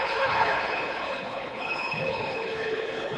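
Basketball game ambience in a sports hall: faint, distant voices of players and spectators, echoing in the gym.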